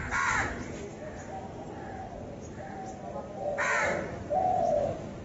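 A crow cawing: two short harsh caws, one just after the start and one about three and a half seconds in, the second followed by a lower call.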